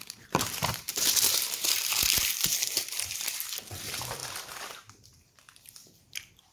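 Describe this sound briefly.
Sweets being chewed and crunched close to the microphone, with a plastic sweet wrapper crinkling. Many short crackles and clicks.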